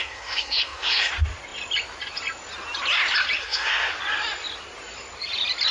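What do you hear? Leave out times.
Many birds chirping and calling in a busy chorus of short, high notes.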